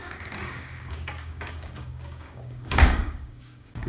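A house's front door being opened and shut, with one loud bang about three seconds in as it closes.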